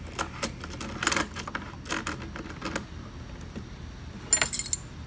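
Small metal clicks and rattles as the scabbard's loosened mounting brackets and clamp hardware are handled and slid, then a brighter metallic clink about four and a half seconds in.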